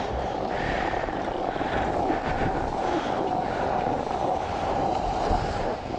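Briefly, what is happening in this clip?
Wind rushing over a GoPro's microphone on a fast downhill ski run, a steady low rumble, with skis hissing and scraping over the snow that come and go.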